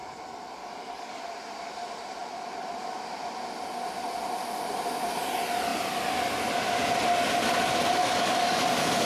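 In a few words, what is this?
freight train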